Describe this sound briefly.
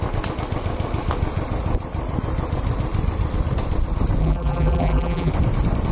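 Motorcycle engine running steadily as the bike is ridden along a road.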